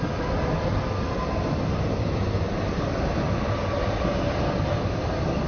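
Seoul Subway Line 4 electric train pulling out of the station and running close past, a steady rumble of wheels on rails with a faint whine on top.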